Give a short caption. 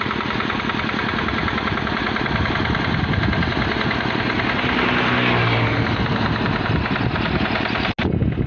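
A small engine running steadily.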